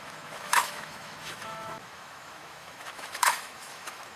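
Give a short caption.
Metal fastpitch softball bat striking tossed softballs.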